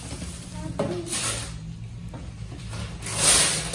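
Gift-wrapping paper rustling and tearing and a cardboard gift box being handled as a present is unwrapped, with a burst of rustling about a second in and a louder one near the end.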